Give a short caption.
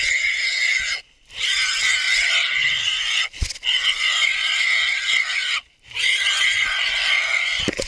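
Caught wild hog squealing in long, loud screams, one after another with brief pauses between them. Low thumps come from the hog being jostled against the dog-mounted camera.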